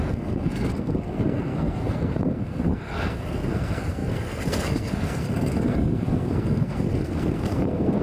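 Wind buffeting the microphone of a helmet-mounted camera on a moving mountain bike, a steady low rushing with the bike's rolling rumble and a few light knocks over the pavement.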